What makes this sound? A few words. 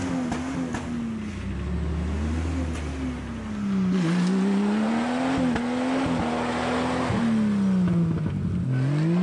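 car engine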